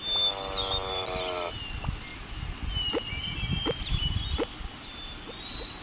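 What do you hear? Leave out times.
Outdoor nature ambience of animal sounds.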